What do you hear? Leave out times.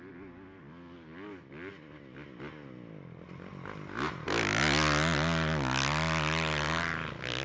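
Honda four-stroke motocross bike engine revving up and down as the rider works through sand.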